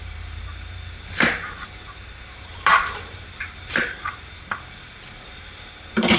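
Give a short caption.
Kitchen knife cutting through small Thai eggplants and knocking on a plastic cutting board.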